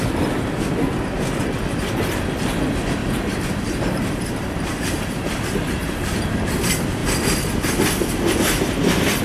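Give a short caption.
Freight train of open-top ore hopper cars rolling past close by: a steady rumble with wheels clicking and clattering on the rails.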